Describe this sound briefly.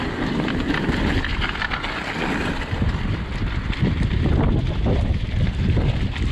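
Mountain bike descending a wet, rocky trail and stony track: tyres running over loose stone, with a continual clatter of knocks and rattles from the bike. Wind buffets the microphone throughout.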